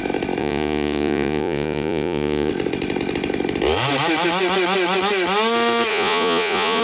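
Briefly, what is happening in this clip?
Stihl MS200T two-stroke top-handle chainsaw running on a donor carburettor after a cold start.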